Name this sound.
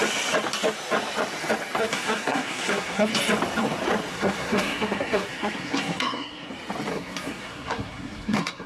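steam locomotive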